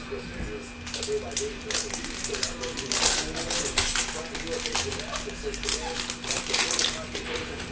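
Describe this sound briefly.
Foil trading-card pack wrappers crinkling and tearing as they are opened and handled, in repeated short crackles, over a steady low hum.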